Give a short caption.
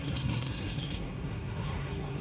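Songbirds chirping and trilling in short, repeated phrases, with a faint steady low hum underneath for part of the time.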